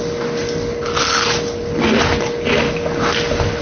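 A person eating akara (fried bean fritters): soft chewing and mouth noises come in a few short bursts, the loudest a little over a second in.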